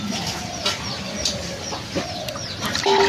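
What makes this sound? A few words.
pouring water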